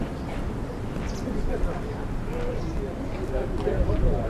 Buzludzha, Bulgaria, Drone
In front of the ruin of Buzludzha there are visitors who talk, birds chirping, but after a while a strange sound becomes audible, like a swarm of bees, but in fact it is a drone from two people from Switzerland (as I got to know later) that I could not see